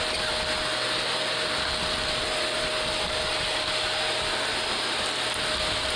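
A Shark Navigator upright vacuum running steadily while it is pushed over a wooden floor. It gives an even rush of air with a steady motor whine, and a few small clicks come about half a second in and again near the end.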